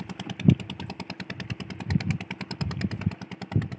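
Engine running with a rapid, even knock, under irregular low thumps.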